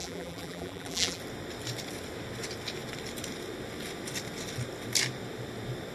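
Fingers handling sprigs of fresh mint on top of desserts in glasses, making faint rustles and light ticks over a steady low hiss. Two short, louder rustles come about a second in and about four and a half seconds in.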